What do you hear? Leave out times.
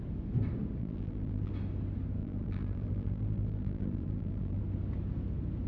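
A harbour ferry's engines run low and steady.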